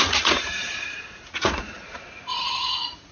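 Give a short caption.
Plastic-bagged cables and a small cardboard box being handled and tossed in and around a cardboard carton.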